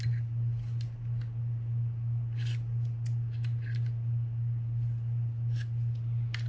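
Small screwdriver tip clicking and scraping against the gears inside an opened Penn Spinfisher 750SSM spinning reel, in short irregular clicks, as a stuck, damaged gear is pried loose. A steady low hum runs underneath.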